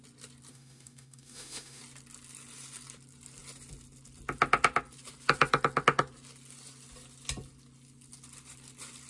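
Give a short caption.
A metal spoon clinks and scrapes against a glass mixing bowl as cooked rice is stirred together with gochujang, giving a string of sharp taps for much of the time.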